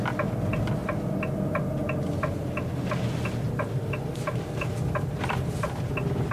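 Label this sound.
turn signal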